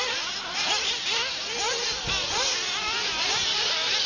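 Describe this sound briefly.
Several radio-controlled off-road buggies racing, their small motors revving up and down in overlapping high-pitched whines.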